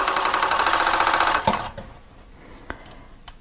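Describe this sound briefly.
Typical industrial overlocker (serger) stitching a three-thread overlock along the edge of knit fabric.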